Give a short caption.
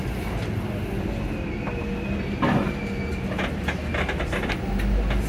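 Inside a bus while it drives: the engine drones steadily under road noise.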